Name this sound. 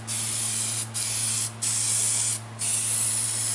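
spray can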